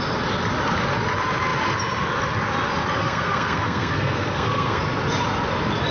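Basketball bouncing on a hardwood gym floor over steady, echoing hall noise.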